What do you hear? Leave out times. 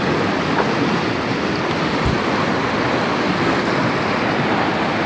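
Steady rushing of a small, fast-flowing muddy stream running over a riffle.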